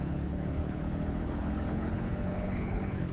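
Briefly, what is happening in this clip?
Yamaha XSR155's single-cylinder engine, heard from the rider's helmet while riding in traffic.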